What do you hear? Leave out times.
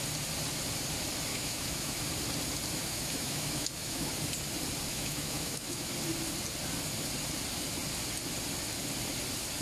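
Heavy rain falling in a steady, even hiss on the street and the leaves.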